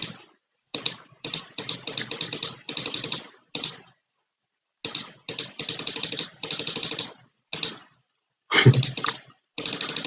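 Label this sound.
keyboard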